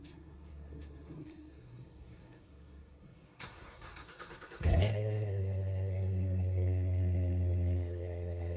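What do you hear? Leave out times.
A 6th-gen Chevrolet Camaro with a Flowmaster 10-series exhaust is started.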